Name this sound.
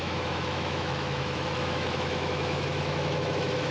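buggy engine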